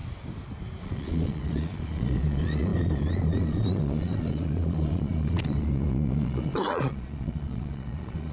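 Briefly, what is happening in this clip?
Wind buffeting the microphone in gusts.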